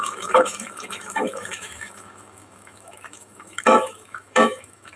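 A spatula stirring a milky vegetable curry simmering in a non-stick kadai, with soft wet stirring and bubbling, a few light taps, and two sharp knocks of the spatula against the pan about four seconds in, roughly half a second apart.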